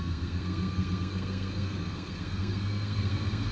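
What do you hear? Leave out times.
UAZ off-roader's engine running under load as it crawls through a deep, muddy rut.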